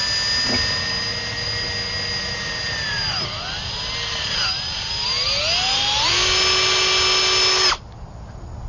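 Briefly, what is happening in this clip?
Electric drill running a 3/16-inch bit into the clamped aluminium top-end parts of a 7.3 Power Stroke injector, to cut a drain hole.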